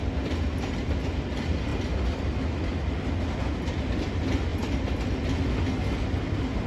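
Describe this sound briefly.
Freight train of flat wagons loaded with rails pulling out and rolling past, its wheels clacking over the track.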